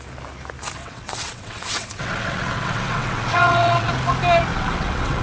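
Car engine idling, a steady low hum that gets louder about two seconds in. Around the middle, a few short high-pitched calls sound over it.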